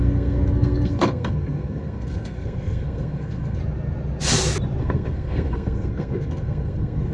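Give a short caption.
Diesel bus engine running steadily as the bus pulls away and drives on, heard from the driver's seat.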